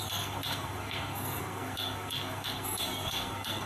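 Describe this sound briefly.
Homemade magnet engine rig, driven by a small 12 V electric motor, running.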